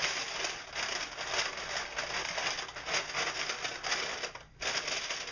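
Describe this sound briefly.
A SunChips compostable chip bag being handled and crinkled.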